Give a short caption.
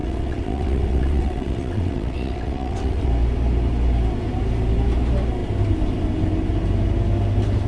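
Scania OmniLink three-axle city bus with a biodiesel engine, heard from inside the cabin, pulling away and gathering speed.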